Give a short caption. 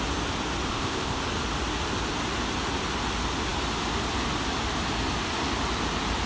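Snake River falls rushing steadily over rock ledges and a long weir: an even roar of falling water.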